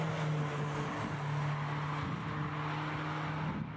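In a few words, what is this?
car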